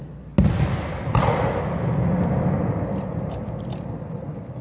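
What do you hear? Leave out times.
Aerial firework shells going off: two pairs of sharp bangs.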